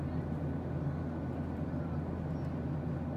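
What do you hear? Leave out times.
Steady drone of a jet airliner in cruise heard from inside the cabin: low engine and airflow rumble with a faint steady whine above it.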